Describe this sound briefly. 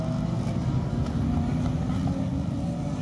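A pack of race cars going by on a road course, many engines at high revs, their pitch rising and falling as the cars pass, brake and accelerate.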